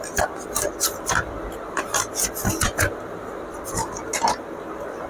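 Light clattering and rustling of small objects being handled: about a dozen short, sharp clicks and scrapes in quick, uneven succession, stopping a little before the end.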